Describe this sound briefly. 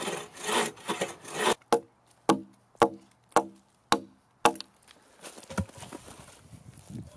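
Hand tools working a freshly peeled log: a drawknife stripping bark in quick rubbing strokes.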